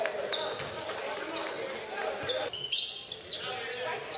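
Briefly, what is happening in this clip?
Live basketball game sound in a gym.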